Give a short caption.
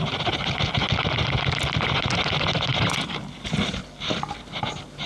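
Finely chopped boiled eggs tipped out of a tilted metal bowl onto a layered salad.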